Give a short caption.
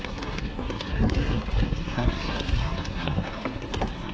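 Mountain bike ridden over rough ground: tyre rumble and frame rattle with frequent knocks.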